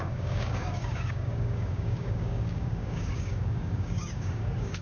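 Water hyacinth leaves and stems rustling and rubbing as a hand works among them, in short scratchy bouts about a second in and again after three seconds, over a steady low rumble.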